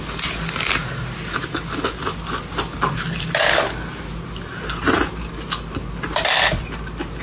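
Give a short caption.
Close-up eating sounds of shellfish: scattered short clicks and clacks of shells, mostly skewered sea snails being bitten off and sucked from their shells, over a faint steady hum.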